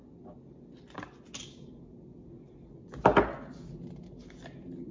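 Small cosmetic packaging handled and set down on a tabletop: a few light taps and rustles, then a sharp double knock a little past three seconds in.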